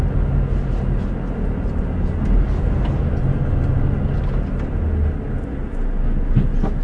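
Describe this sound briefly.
Volvo truck's diesel engine and road noise as it drives, a steady low rumble with a few faint clicks.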